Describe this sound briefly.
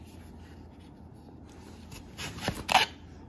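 Crinkle-cut knife slicing through a raw peeled potato on a wooden cutting board. There are a few slow cuts, each ending with the blade knocking the board.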